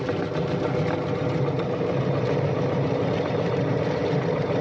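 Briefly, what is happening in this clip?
Motor-driven meat grinder running steadily while grinding crunchy cookies: a constant mechanical hum.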